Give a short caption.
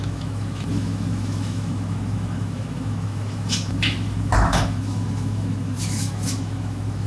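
Barista's work noises at a café counter: scattered light clicks and knocks of cups and utensils over a steady low hum.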